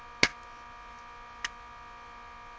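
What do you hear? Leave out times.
Steady electrical hum made of several steady tones.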